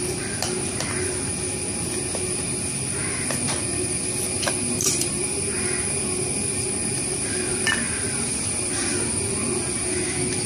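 A few faint, scattered metallic clicks and taps of a screwdriver prying at the lid of a small paint tin. The sharpest click comes about halfway through, over a low steady hum in the background.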